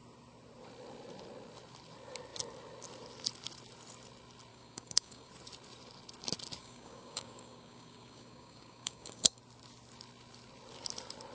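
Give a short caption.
Stainless steel watch bracelet being handled by hand.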